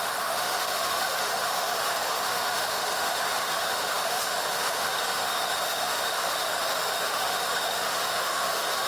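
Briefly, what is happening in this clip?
Pet grooming dryer blowing air through its hose and nozzle onto a wet cat: a steady rush of air with a thin high whine.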